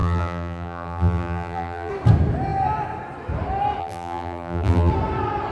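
Wrestlers' bodies landing on the wrestling ring's mat: several heavy, booming thuds, the loudest a little over two seconds in, with a few sharp slaps. Shouting voices carry on over them in the hall.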